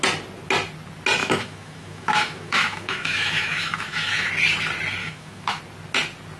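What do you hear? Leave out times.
Bead-filled crunchy slime being pressed and stirred by hand in a glass dish.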